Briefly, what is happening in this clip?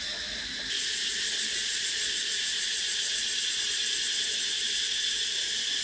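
Cicadas buzzing in chorus: a steady, high, rapidly pulsing drone.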